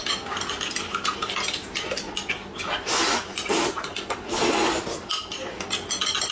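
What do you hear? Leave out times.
Eating at the table: a metal spoon clinking against a glass cup and chopsticks tapping a plate, in irregular clinks, with noodles and soup being slurped.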